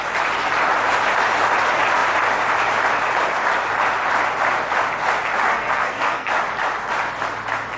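A large seated audience applauding: dense, steady clapping that eases off slightly near the end.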